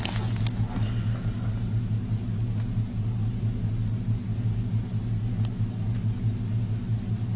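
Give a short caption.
A steady low hum.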